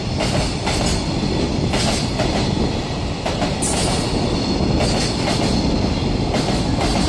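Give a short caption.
Container freight train hauled by a JR Freight EF210 electric locomotive passing at speed: a steady rumble of steel wheels on the rails, with repeated sharp clicks as the wagons' wheelsets run over rail joints.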